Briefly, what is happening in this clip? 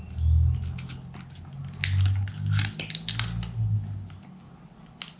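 Hands working a small LiPo battery into a micro quadcopter's snug plastic frame.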